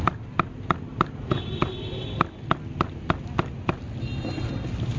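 Meat cleaver chopping roast pork on a thick wooden chopping block: sharp, regular strikes, about three a second.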